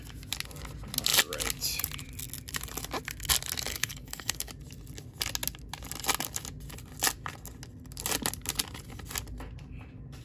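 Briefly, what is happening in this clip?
The wrapper of a Topps Heritage baseball card pack being torn open by hand and crinkled. It gives irregular sharp crackles and rips, with a few louder snaps along the way.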